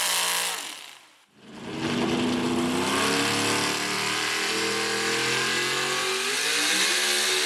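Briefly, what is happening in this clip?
Modified 4x4 pulling trucks' engines running at high revs under full load while dragging a weight-transfer sled. The pitch climbs in steps, holds high.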